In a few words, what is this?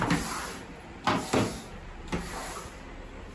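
mop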